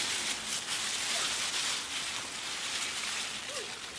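Cucumber plant's large leaves and vines rustling and crackling as it is pulled up by hand, in uneven swells of noise.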